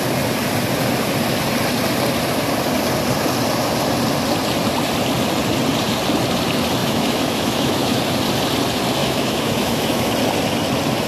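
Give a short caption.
Shallow rocky river rushing and splashing over boulders in small rapids, a steady roar of water.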